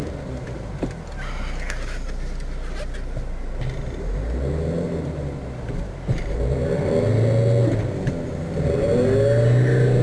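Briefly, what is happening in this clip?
Fiat Tipo 1.9 TD's four-cylinder turbodiesel engine revving up and dropping back again and again.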